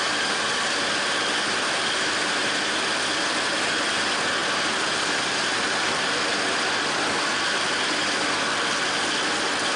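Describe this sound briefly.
John Deere 5320 tractor's diesel engine running steadily under load, with the PTO-driven John Deere 270 disc mower's spinning discs and gear train running as it cuts grass hay.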